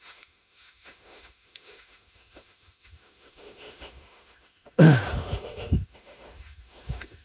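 Footsteps through grass over a steady high drone of insects. About four and a half seconds in, a sudden loud burst of noise dies away over about a second.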